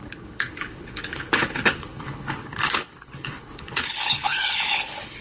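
Plastic clicks and snaps of a toy Sengoku Driver belt and lockseed being handled as the lockseed is fitted into the belt: a handful of separate sharp clicks, the loudest about three and four seconds in.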